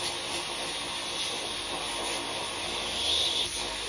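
Vacuum suction through a flat nozzle pressed against an AirPod's speaker mesh, drawing out dirt loosened by cleaning liquid and a brush: a steady hiss, swelling briefly about three seconds in.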